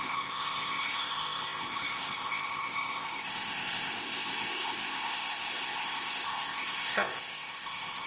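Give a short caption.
Sawmill band saw cutting a bengkirai hardwood plank lengthwise.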